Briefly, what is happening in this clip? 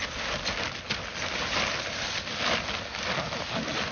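Irregular rustling, scuffing and footsteps of people moving about and climbing back into a tent.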